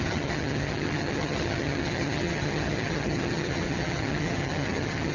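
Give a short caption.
Whitewater rapids rushing steadily over rocks and ledges, a continuous even roar of moving water.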